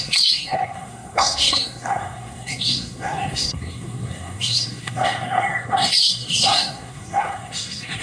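A racing pigeon flapping its wings while being held, in a series of short rustling flurries. Other birds chirp briefly between them.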